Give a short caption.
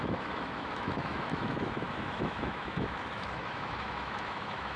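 Steady road traffic noise.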